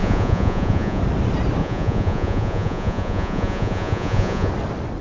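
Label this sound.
ocean waves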